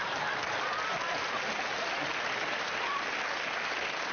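Studio audience applauding, a steady, even clapping with a few faint voices in it.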